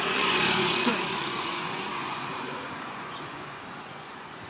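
A motor vehicle passing close by: loud at first with a falling pitch, then fading steadily over a few seconds as it moves off down the street. A sharp click comes about half a second in.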